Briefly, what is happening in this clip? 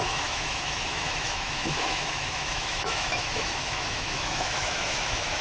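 Chicken frying in an iron wok over a wood fire: a steady sizzling hiss, with a scattering of short sharp clicks.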